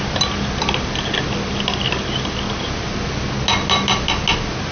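Metal teaspoon stirring water in a drinking glass: light, scattered clinks against the glass, then a quick run of about six sharper clinks near the end.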